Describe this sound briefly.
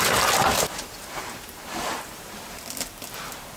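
Footsteps crunching in snow and branches scraping along as they are dragged.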